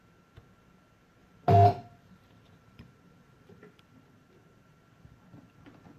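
Pulse spot welder firing once about two seconds in: a loud short snap with a brief beep as its hand-held pen welds a nickel tab onto a NiCd cell. A faint steady high whine runs underneath, and a second sharp knock comes at the very end.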